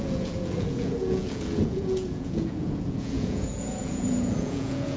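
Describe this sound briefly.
Stockholm Metro C6 train braking into a station: running rumble and wheel clatter, with a whine that falls steadily in pitch as it slows.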